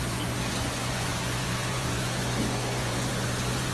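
Steady low hum with an even hiss over it, the running background of aquarium filters and air pumps.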